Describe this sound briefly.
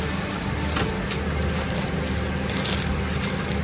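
Steady drone of a Boeing 777-300ER airliner cabin.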